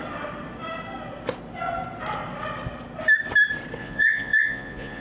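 A dog whining in wavering, high-pitched tones, then giving four short, sharp, high yips in two quick pairs about three seconds in, as it barks on command.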